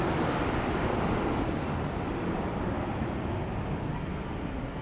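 Airbus A321's twin IAE V2500 turbofan engines at takeoff thrust during the takeoff roll, a steady noise that fades gradually as the jet moves away.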